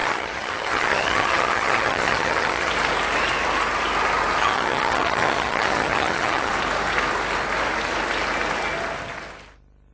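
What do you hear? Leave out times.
Large theatre audience applauding a curtain call, with a few voices faintly over it.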